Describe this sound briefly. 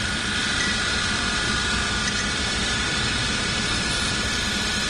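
A loud, steady machine drone, unchanging throughout: a low hum under a constant higher whine.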